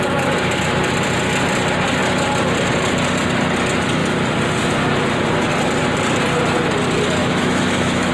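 Zinc and aluminium grinding mill plant running steadily: a loud, even mechanical rush with a steady low hum underneath, no changes or knocks.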